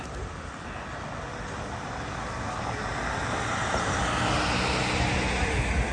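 A motor vehicle approaching, its engine rumble and road noise growing steadily louder.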